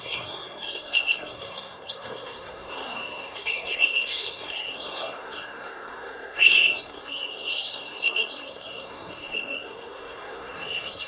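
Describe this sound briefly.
Small cage birds chirping and twittering in many short high calls.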